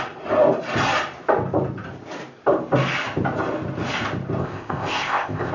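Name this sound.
hand plane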